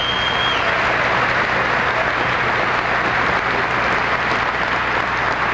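Audience applauding, a steady dense clapping that starts at once and holds without fading. A brief high whistle rings over it in the first second.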